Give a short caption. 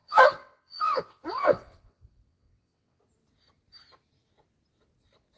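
Large shaggy dog whining: five short, high yelps in quick succession, each sliding down in pitch.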